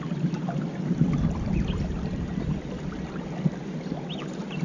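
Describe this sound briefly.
River current flowing and lapping, a steady watery rush with a few faint scattered ticks.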